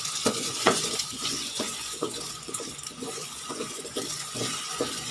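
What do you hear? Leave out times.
Potato and carrot chunks sizzling in oil in a nonstick frying pan, with a wooden spatula clacking and scraping against the pan as they are stirred and turned; many short, irregular knocks over a steady hiss.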